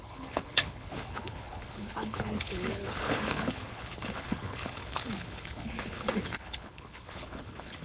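Crusty baguettes being handled and pulled open, the crust giving scattered short crackles and clicks, under soft low voices and a steady high-pitched hiss.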